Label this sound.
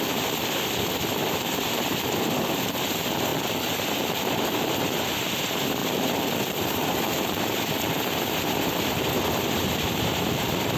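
rain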